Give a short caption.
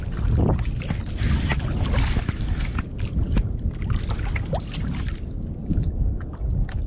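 Wind buffeting the microphone and water lapping against the hull of a small wooden outrigger boat on open sea, with scattered small knocks and taps.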